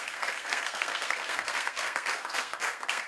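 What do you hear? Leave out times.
Audience applauding.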